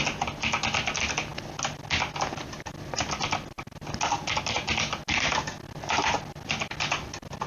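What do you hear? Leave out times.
Typing on a computer keyboard: irregular runs of key clicks.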